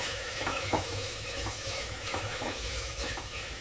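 Cubed potatoes sizzling as they fry in oil and masala in an aluminium pressure cooker, with a spatula scraping and stirring against the pot several times.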